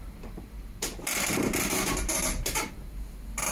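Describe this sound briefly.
Small clicks and rustles in four irregular bursts with short pauses between them.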